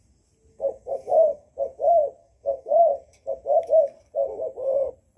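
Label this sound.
dove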